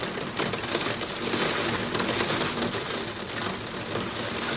Soundscapes > Nature
Raindrops hitting a window with steady intensity, creating a close and detailed sound.
ambience, drops, hitting, rain, storm, weather, wet, window